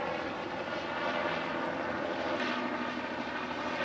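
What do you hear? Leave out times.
Sheriff's helicopter circling low overhead: steady rotor chop and engine whine, swelling and easing in loudness as it passes, its pitch sliding slightly now and then.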